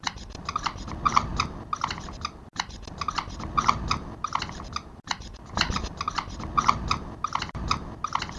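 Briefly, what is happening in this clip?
Marker pen scratching across a whiteboard in quick, short strokes as lettering is written, faint.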